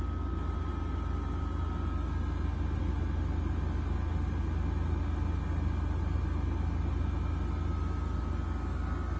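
Frigidaire 5000 BTU window air conditioner running in cool mode, its compressor and fan working and blowing cold air. It gives a steady low hum under an even rush of air, with a faint high whine held throughout.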